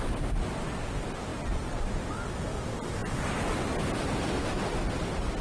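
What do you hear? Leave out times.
Ocean surf breaking and washing along the beach.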